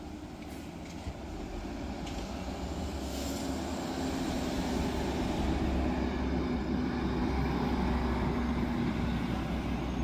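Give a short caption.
Garbage truck engine running as the truck works along the street, its note rising and falling.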